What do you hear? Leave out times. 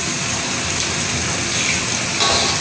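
Malunggay and egg fritters sizzling steadily in hot oil in a metal wok.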